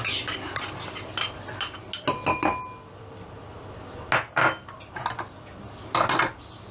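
Metal spoon scraping and tapping against a small plastic tub and a ceramic bowl while scooping out tomato paste. A quick run of clicks over the first couple of seconds includes a few ringing clinks around two and a half seconds in, followed by a few single taps later.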